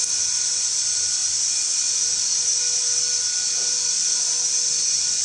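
Vacuum emulsifier homogenizer mixer running: a steady, loud, high-pitched whine and hiss with a low hum beneath it.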